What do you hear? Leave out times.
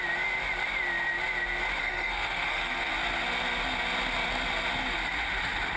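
Dirt late model race car's V8 engine running loud inside the open cockpit, its pitch rising and falling, under a heavy wash of noise.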